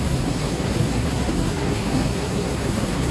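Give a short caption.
The Weissbach mountain stream rushing through a narrow limestone gorge as white water: a steady, loud rush with no break.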